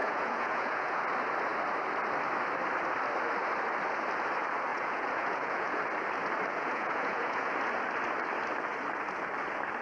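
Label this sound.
applause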